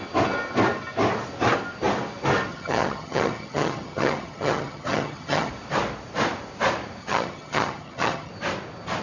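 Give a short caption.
Reading T-1 class 4-8-4 steam locomotive No. 2102 pulling away with its passenger train.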